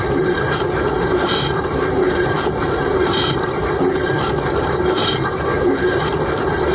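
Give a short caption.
Bosch dishwasher in its rinse stage, heard from inside the tub: the pump running steadily while water sprays over the racks and dishes.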